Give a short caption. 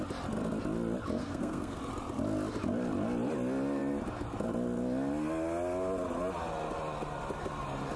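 Husqvarna TE250 two-stroke dirt bike engine revving hard and backing off over and over.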